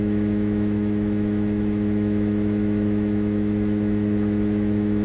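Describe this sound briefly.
Steady electrical mains hum from the powered tube radio and bench test gear. It is a constant buzz with a stack of evenly spaced overtones, unchanging in level.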